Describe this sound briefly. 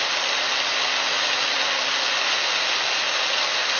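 Cordless drill running continuously as it drills out a broken bolt stuck in a moped's center stand mount.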